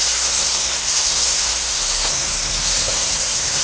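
Onion, garlic and ginger paste sizzling in hot oil in a kadhai: a steady high hiss with a few faint crackles.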